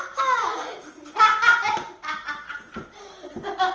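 Children laughing and giggling, mixed with bits of a child's talk.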